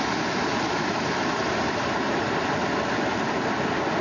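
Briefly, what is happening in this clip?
Rushing water of a rocky river, a steady full noise of water pouring over and between boulders.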